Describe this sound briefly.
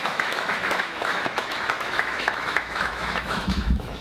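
Audience applauding.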